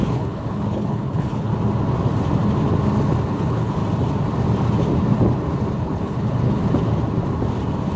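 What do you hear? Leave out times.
Steady low rumble and wind noise heard from inside a moving car, mixed with the rolling of a double-stack intermodal freight train on the track alongside.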